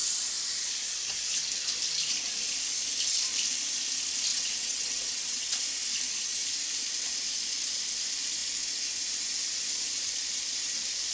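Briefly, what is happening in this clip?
Kitchen faucet running steadily into a stainless steel sink, splashing over hair being rinsed under the stream.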